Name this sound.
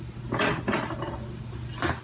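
water tap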